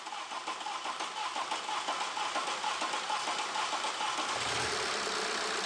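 BMW 520d's four-cylinder diesel engine being cranked over by the starter with a steady pulsing, then catching about four and a half seconds in and running. This is its first start after a new high-pressure fuel pump was fitted and the fuel lines bled.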